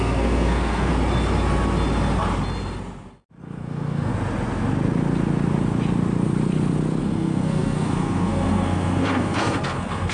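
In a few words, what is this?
excavator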